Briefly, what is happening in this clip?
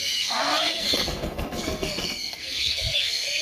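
White domestic geese calling in short, repeated honks.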